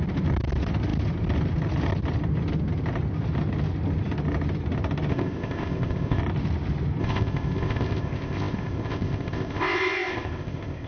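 Local bus running along the road, heard from inside: steady low engine and road noise with many small rattles and knocks. About ten seconds in, a horn gives one short toot.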